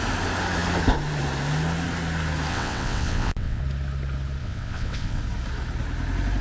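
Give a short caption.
Off-road 4x4 engines revving as the vehicles crawl through rough ground, the engine note rising and falling.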